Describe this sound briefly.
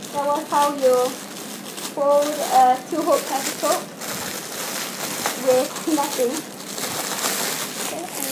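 Clear plastic bag crinkling and rustling as the folded hoop petticoat packed inside it is handled.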